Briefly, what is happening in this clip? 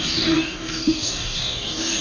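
Small birds chirping over and over in the background, with a low hum that comes and goes.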